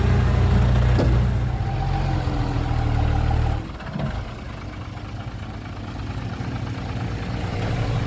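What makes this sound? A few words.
engine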